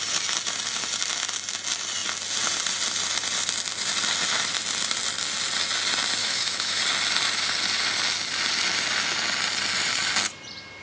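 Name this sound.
welding arc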